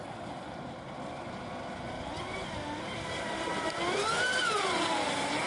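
Electric RC speedboat running at speed on 4S/6S LiPo power, its motor whine rising and falling in pitch as it turns and passes, growing louder in the second half.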